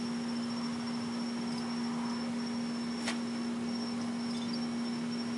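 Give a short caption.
Crickets chirping in intermittent rapid trills over a steady low hum.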